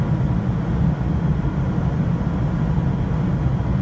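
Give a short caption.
Boeing 747 cabin noise in flight: a loud, steady rumble of engines and rushing air, heaviest in the low range, with a few faint steady tones above it.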